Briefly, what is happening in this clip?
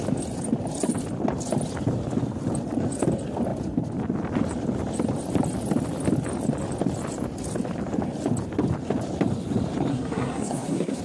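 Alpine slide sled running fast down its track: a continuous rough rumble from the sled on the track surface, with quick rattling and clattering over the joints and bumps.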